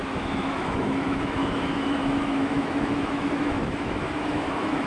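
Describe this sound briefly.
Jet airliner engines running on the airfield.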